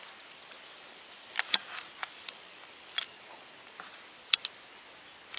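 Scattered sharp snaps and crackles of tall grass stems and twigs underfoot as a cat and a person walk through the grass, with a short run of faint rapid ticking about half a second in.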